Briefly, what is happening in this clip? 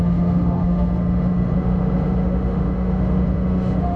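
Airliner cabin noise while taxiing: a loud, steady engine hum that rises slowly in pitch, with thin steady whines above it and faint voices in the cabin.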